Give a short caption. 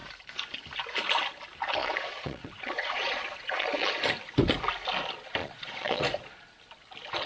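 Gear being loaded into a canoe at the water's edge: a person wading in shallow water with small splashes, and packs knocking and rustling against the hull.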